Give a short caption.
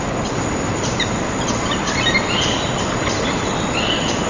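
Birds calling in the forest.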